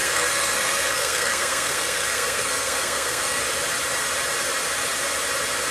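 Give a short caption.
Hand-held hot-air blower running steadily, its fan and air rush blowing heat onto a lithium iron phosphate battery's NTC temperature sensor to test the battery management board's high-temperature cutoff.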